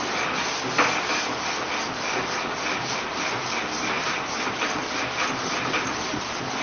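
Long hand sanding board with sandpaper rubbed back and forth over a skim coat of body filler on a car door, in quick, even, repeated strokes: block-sanding the filler level, opening with a knock as the board meets the panel.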